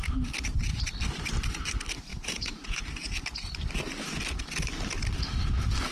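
A small hand blade scraping and picking at loose sandy sediment, giving a string of irregular gritty clicks and scratches.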